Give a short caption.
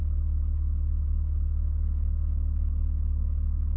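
BMW M3 Competition's twin-turbo inline-six idling steadily, a deep even rumble heard from inside the cabin, with a few faint clicks over it.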